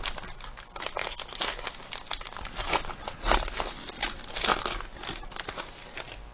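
Foil wrapper of a Panini Prizm baseball card pack crinkling and tearing as it is ripped open by hand, a dense run of small crackles that dies away near the end.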